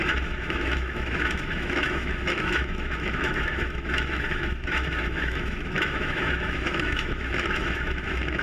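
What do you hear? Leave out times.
Off-road truck driving fast down a rough desert dirt track, heard from a camera mounted on the vehicle: a steady engine rumble and wind rush, with a constant clatter of jolts from the suspension working over the bumps.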